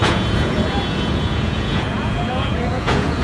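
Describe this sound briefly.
Diesel engines of excavators running steadily while they break up shop fronts, with scattered knocks and crashes of debris. Vehicle horns toot several times, and a crowd of men talks throughout.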